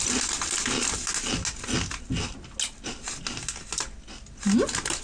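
Small plastic crisps packet crinkling and rustling as it is handled, in dense irregular crackles. A short rising vocal sound near the end.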